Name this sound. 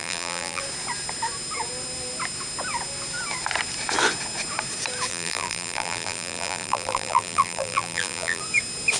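puppy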